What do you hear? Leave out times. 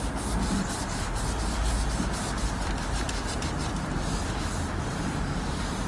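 Cloth rubbing creamed beeswax into a painted wooden chair, heard as faint repeated rubbing strokes.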